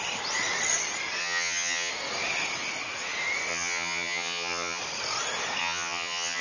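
Several electric short course RC trucks racing on a dirt track, their motors and drivetrains whining in a rising and falling pitch as they speed up and slow for the corners.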